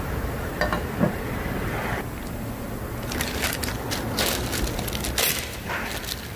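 Scattered light clicks and scrapes of small engine parts and hand tools being handled on a workbench, with one sharp click about five seconds in.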